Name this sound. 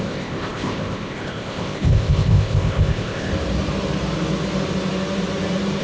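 motocross bikes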